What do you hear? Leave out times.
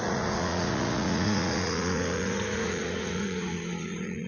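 A motor vehicle engine running steadily.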